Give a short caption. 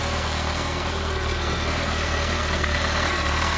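2015 Kawasaki ZX14R's inline-four engine idling steadily through its stock twin mufflers.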